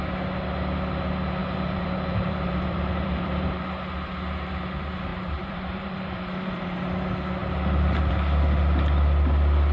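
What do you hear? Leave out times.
John Deere 120 excavator's diesel engine running as the machine works its boom, bucket and swing.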